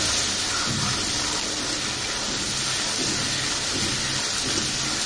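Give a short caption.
Potato chunks sizzling steadily as they fry in oil and spice paste in a karahi, with a spatula stirring and scraping through them, marked by occasional small ticks. This is the sauté (koshano) stage, where the masala is cooked down with the potatoes.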